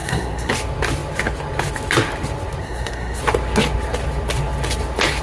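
Tarot deck being shuffled in the hands: faint, irregular soft clicks and taps of cards sliding against each other, with one sharper tap about two seconds in.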